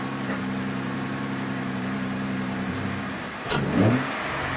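Jeep Wrangler's 3.6 L Pentastar V6 idling steadily just after a start, warming up after sitting for a couple of weeks. A short click comes a little before the end, after which the idle is heard close up in the engine bay with more hiss.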